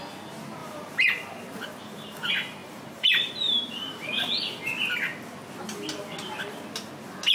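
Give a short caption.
Red-whiskered bulbul singing.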